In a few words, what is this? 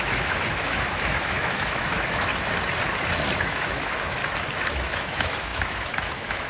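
applause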